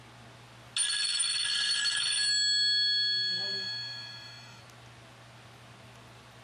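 Nokia 6030 mobile phone's speaker playing one of its alert tones: a sudden ringing tone with a rapid trill for about a second and a half, then fading away over about two seconds. A short blip near the end.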